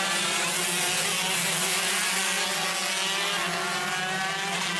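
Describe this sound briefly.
Several shifter kart two-stroke engines racing at once, their high-pitched whine rising and falling as the karts accelerate and brake through the corners.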